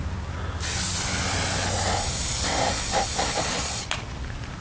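Aerosol hairspray can spraying in one continuous hiss for about three seconds, starting about a second in and cutting off suddenly, followed at once by a single sharp click.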